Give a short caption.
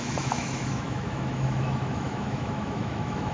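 Steady low hum of a supermarket's refrigerated dairy cases and air handling.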